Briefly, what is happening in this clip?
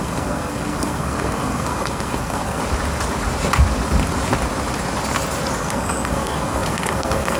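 Steady light rain falling on a garden, a soft even hiss with scattered sharper drips tapping nearby.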